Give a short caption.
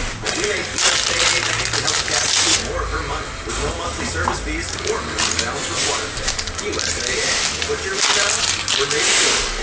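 Trading-card pack wrappers (2019 Panini Rookies & Stars Football) being torn open and crinkled.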